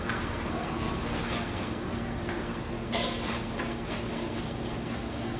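Paintbrush strokes on a stretched canvas as acrylic paint is brushed on: faint, soft scratchy swishes, a brighter one about two and a half seconds in, over a steady low hum.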